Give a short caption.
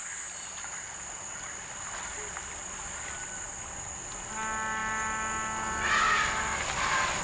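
Tropical forest ambience: a steady high-pitched insect drone of cicadas or crickets.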